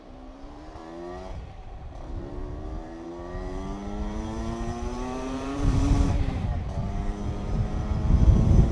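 Two-stroke Vespa scooter engine accelerating from a standstill up through the gears: the pitch climbs, drops at each of three gear changes, and climbs again. Wind rushing over the microphone grows louder as speed builds in the second half.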